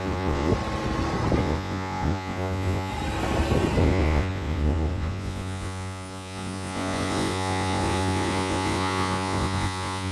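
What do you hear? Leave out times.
Side-by-side UTV running under way over a dirt trail, with its engine rumbling and the open cabin rattling and knocking over bumps.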